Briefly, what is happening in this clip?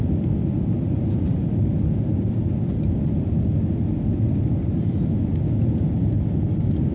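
Loud, steady low rumble of an airliner's jet engines and rushing air, heard inside the passenger cabin during the climb after takeoff.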